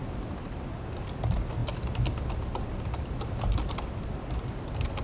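Typing on a computer keyboard: irregular runs of key clicks, with a couple of soft low thumps.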